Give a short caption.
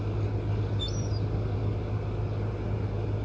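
A steady low mechanical hum.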